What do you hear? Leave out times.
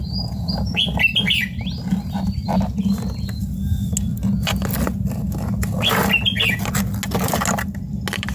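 Mud crab's legs and claws scraping and clicking against a wet plastic basin as it is handled, over a steady low hum.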